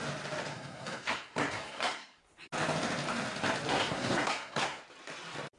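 Skateboard wheels rolling on a concrete floor, broken by sharp clacks of the board popping and landing: three near the start, then two more after the sound cuts off abruptly halfway and starts again.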